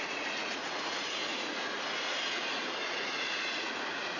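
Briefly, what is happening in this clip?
Freight train cars rolling past: the steady noise of steel wheels on rail.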